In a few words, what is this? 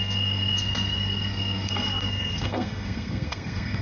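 tram door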